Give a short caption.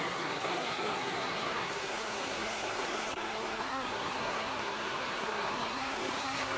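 Large flood-control pumps running, with water churning out of their discharge pipes as a steady, loud rush.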